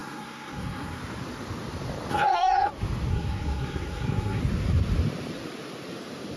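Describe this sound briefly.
River water rushing steadily.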